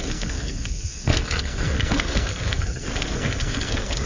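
Mountain bike descending a rough dirt trail at speed: a steady low rumble of wind and knobby tyres on dirt, with frequent clicks and knocks of the chain and frame rattling over roots.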